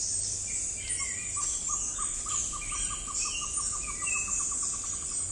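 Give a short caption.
Forest birds calling.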